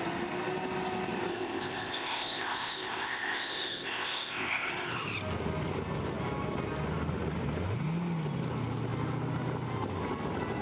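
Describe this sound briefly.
SN95 Ford Mustang doing a burnout.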